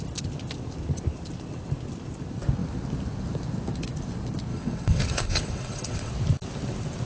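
Wood campfire crackling, with scattered sharp pops, the loudest a snap about five seconds in, over a low steady rumble.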